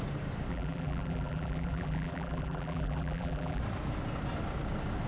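Diesel engine of a Hyundai 45D-9 forklift running with a steady low hum.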